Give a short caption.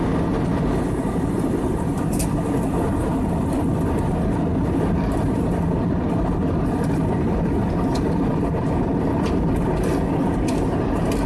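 Steady cabin noise of an Airbus A320 in cruise, heard from a window seat: the drone of the jet engines and the rush of air along the fuselage, with a few faint steady hums mixed in.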